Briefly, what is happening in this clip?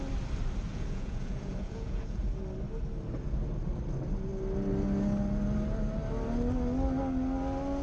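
Toyota GR Supra (A90) time-attack car's engine heard from inside the cabin at racing pace.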